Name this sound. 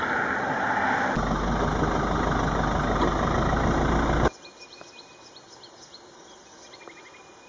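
vehicle engine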